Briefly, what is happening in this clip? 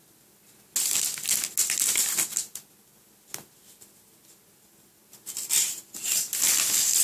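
Crinkly chip bag rustling and crackling in three long stretches, with quiet gaps between them, as a hand rummages in it.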